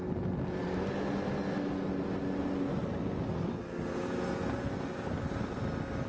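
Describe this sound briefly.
Snowmobile engine running steadily at cruising speed, its pitch shifting up and down a little as the throttle changes.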